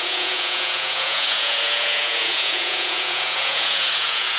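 Angle grinder running under load, grinding the cutting edge of a steel lawn mower blade clamped in a sharpening jig: a steady hiss with a whine that wavers in pitch. Near the end it is switched off and its whine starts falling as it spins down.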